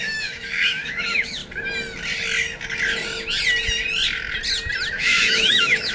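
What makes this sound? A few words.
birds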